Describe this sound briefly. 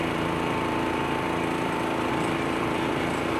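A U-Mount leaf blower mounted on a John Deere 1025R compact tractor, running steadily under load as it blows leaves across the grass: one constant, loud engine-and-fan drone.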